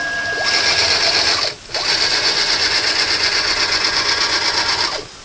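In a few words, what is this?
CNC machine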